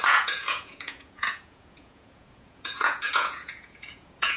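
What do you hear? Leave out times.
Shredded cabbage coleslaw being stirred together with mayonnaise in a glass bowl.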